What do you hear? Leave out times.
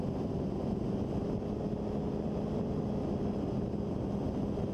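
Engine and pusher propeller of a North Wing Maverick 2 ultralight trike running at steady cruise power in flight: a constant drone that holds one pitch throughout.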